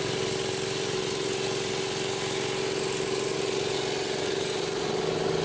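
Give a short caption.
John Deere SRX75 ride-on mower running steadily as it is driven through tall dry grass.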